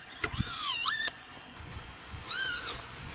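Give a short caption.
Northern lapwings calling.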